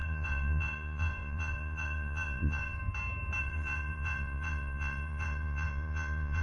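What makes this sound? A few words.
crossing bell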